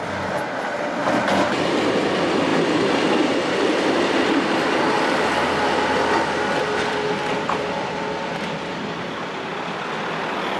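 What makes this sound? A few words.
train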